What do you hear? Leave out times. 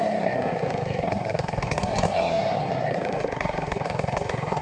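Gasoline chainsaw running at high revs as it cuts into a felled santol log, its pitch wavering with the load.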